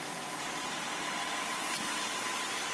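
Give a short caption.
Fire truck's siren tested in a few short rising-and-falling whoops.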